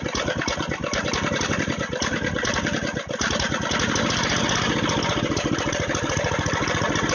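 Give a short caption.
1967 Gravely C8 walk-behind tractor's single-cylinder engine starting for the first time after a custom restoration.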